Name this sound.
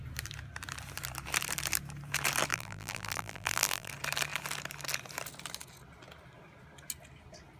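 plastic bag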